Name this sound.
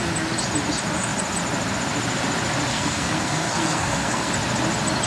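insect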